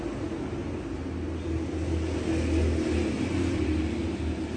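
Steady low rumble with a faint hum, with no clear single event standing out.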